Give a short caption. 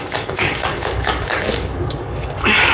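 A deck of tarot cards being shuffled by hand.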